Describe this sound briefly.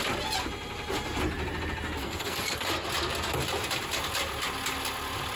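Automated side-loader garbage truck at the curb: the diesel engine runs steadily while the lifting arm works, with a whine in places and a dozen or so sharp clanks and bangs as carts are gripped, dumped and set down.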